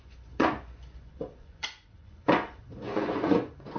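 Wooden frame strips and plywood clamp arms knocking and clacking against each other and the bench top as they are handled, a few separate knocks. Near the end, a longer stretch of wood rubbing and sliding as the arms are pushed together.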